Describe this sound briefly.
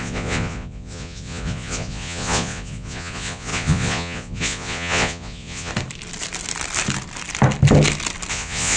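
Clear plastic packaging crinkling and rustling as it is cut open and pulled off a stack of comics, with two dull thumps.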